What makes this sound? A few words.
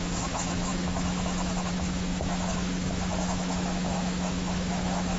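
pen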